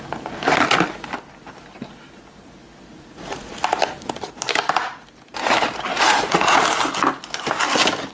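A paperboard sweets box being torn open by hand, its flap pulled back in three spells of crinkling and tearing, the longest in the second half.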